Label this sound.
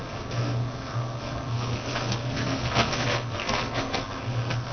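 chip bag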